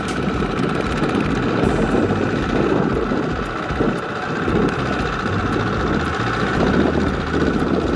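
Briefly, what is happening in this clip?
Kubota walking hand tractor's single-cylinder diesel engine running steadily under load while its steel cage wheels churn through a flooded rice paddy, with water and mud splashing around the wheels.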